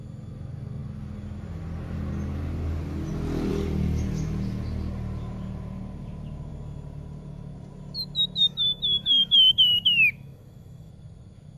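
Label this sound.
songbird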